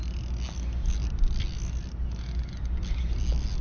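Baitcasting reel being wound steadily against a hooked fish, a small redfish, under a steady low rumble.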